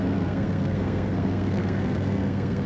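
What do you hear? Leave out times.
North Wing ATF ultralight trike's engine and pusher propeller running steadily at a constant low pitch in flight, with a dense rush of air and propeller noise.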